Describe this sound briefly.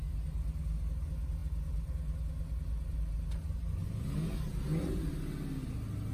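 1968 Camaro engine heard from inside the cabin, running at a steady low drone while cruising.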